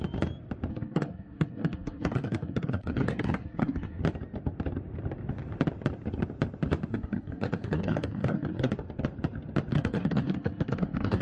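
Fireworks display: a dense, rapid string of bangs and crackling from aerial shells bursting, with a faint rising whistle here and there.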